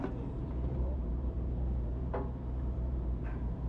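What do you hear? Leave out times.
A boat's engine running with a steady low drone, with scattered short knocks and clatter on top.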